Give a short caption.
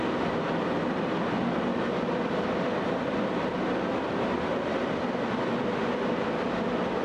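Steady, unbroken drone and hum of a ship's air-conditioning and refrigeration plant running: compressor and pump machinery heard in the machinery room.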